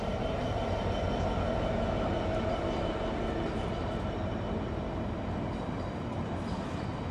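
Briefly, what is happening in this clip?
Freightliner Class 66 diesel locomotive passing.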